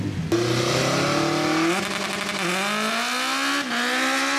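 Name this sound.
race car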